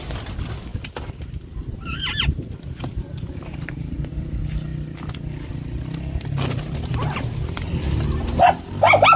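Caged birds calling in an aviary: one short wavering call about two and a half seconds in, and a few loud calls near the end, over a low steady hum with light scattered clicks.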